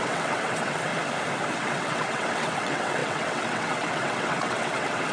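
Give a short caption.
Stream water running steadily over rocks, with a few faint clicks now and then.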